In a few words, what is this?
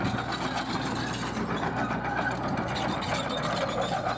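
excavator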